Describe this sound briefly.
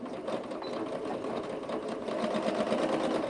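Singer Quantum Stylus electric sewing machine stitching through fabric in two runs.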